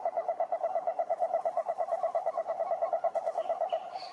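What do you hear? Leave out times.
Male toads giving their long, low, fast-pulsing advertisement trills.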